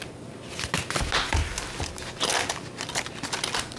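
Hands handling a cash-budget binder on a stone countertop: a few knocks and clicks, the loudest about a second in, then a burst of plastic crinkling a little past halfway as the binder is opened and its envelope pages are handled.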